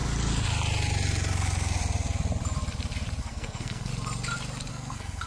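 Motor scooter engine passing close by, loudest about half a second in with a falling pitch, then fading as it rides away.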